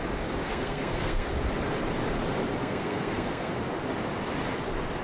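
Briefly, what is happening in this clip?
Surf washing over a rocky shoreline.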